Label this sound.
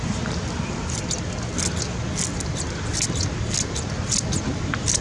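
scissors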